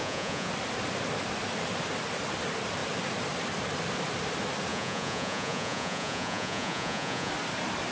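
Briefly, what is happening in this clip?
Steady rushing roar of a waterfall, creek water pouring over stepped sandstone ledges into a pool.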